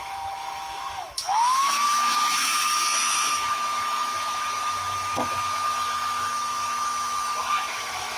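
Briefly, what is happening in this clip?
Philips HP8108 400-watt hair dryer running, its fan motor giving a steady whine over the rush of air.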